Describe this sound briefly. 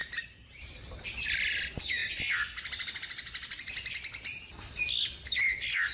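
Black myna calling.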